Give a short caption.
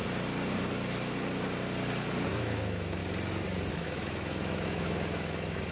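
Five-horsepower Tecumseh snowblower engine on a Craftsman 524 two-stage snowblower. It opens with a short steady hum and a few clicks.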